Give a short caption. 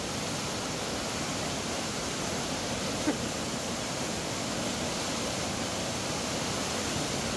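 Steady rushing of a river in flood, swollen by heavy rain.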